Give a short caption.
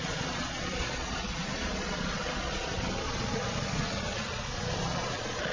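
Engine-driven pressure washer running, with the loud hiss of its high-pressure water jet spraying a patio.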